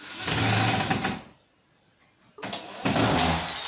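Cordless drill run in two bursts of about a second each, driving screws into the wall bracket; after the second burst the motor whine falls away as it spins down.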